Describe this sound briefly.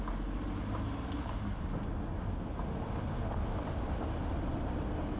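Car driving.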